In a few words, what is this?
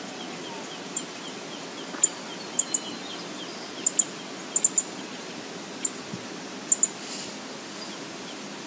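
river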